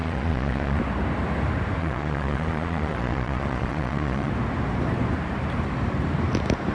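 CAF Urbos 100 tram running slowly into a stop, a steady low hum and rumble. There is a faint click about half a second in and another near the end.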